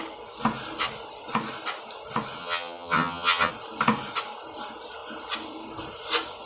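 Kitchen knife chopping boiled chicken liver and gizzard on a cutting board: uneven knocks of the blade on the board, about two a second, with a light scrape between strokes. The chopping stops near the end.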